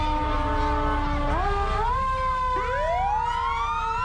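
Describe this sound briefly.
Several emergency-vehicle sirens sounding at once.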